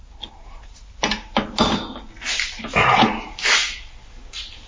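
Metal clicks and scrapes from rear drum brake shoes and their steel return springs being levered into place with pliers, the sharpest click a little under two seconds in.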